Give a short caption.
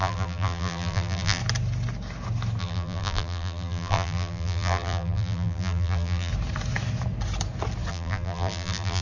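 Wrappers crinkling and rustling as portions of glutinous rice with beef floss are folded into parcels by hand. The crackles come irregularly.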